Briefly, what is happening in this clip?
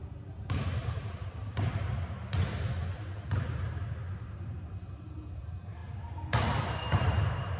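A basketball bouncing on a hardwood gym floor: about seven separate thuds at uneven spacing.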